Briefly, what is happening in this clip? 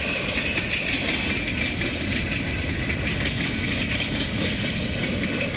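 Freight train cars rolling past close by at a steady speed, wheels clattering over the rails. Tank cars, boxcars and centerbeam flatcars go by one after another.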